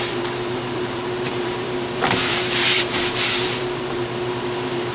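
Steady electrical hum of an appliance in the room. About two and a half seconds in, a knock is followed by about a second of rustling as a towel is wiped over a wooden cutting board. Another knock comes near the end.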